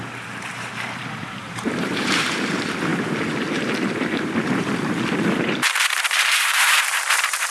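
Wind buffeting the microphone over waves at the shore, in separate cut-together sections. The sound changes abruptly about one and a half and five and a half seconds in, and after the second change the low rumble drops out, leaving a crackly hiss.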